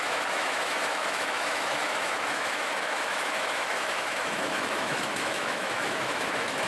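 Steady rain falling, an even hiss with a few sharper taps about five seconds in.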